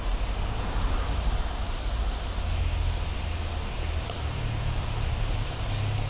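Two sharp computer mouse clicks, one at the start and one about four seconds later, with a few fainter ticks, over quiet room tone.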